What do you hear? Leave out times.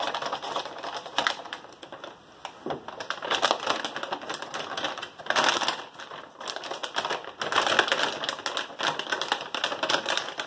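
Metallized anti-static bag crinkling and crackling as it is pulled open and crumpled by hand: a dense run of quick crackles, coming in irregular louder bursts.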